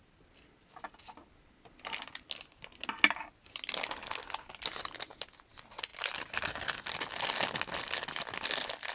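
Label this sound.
plastic bag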